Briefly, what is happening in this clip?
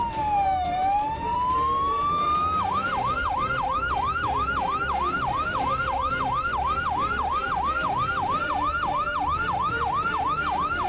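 Emergency-vehicle siren switching between a slow wail and a fast yelp.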